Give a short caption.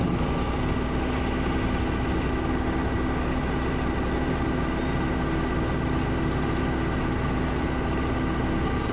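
Doosan mini excavator's diesel engine running steadily under hydraulic load as the machine levers itself up onto a truck bed with its boom and tracks.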